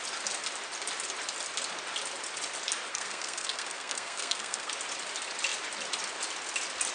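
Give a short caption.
Rain pattering steadily, an even hiss full of fine scattered ticks.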